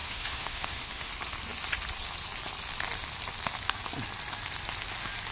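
Baung catfish and its roe frying in hot oil in a wok: a steady sizzle scattered with small pops and crackles.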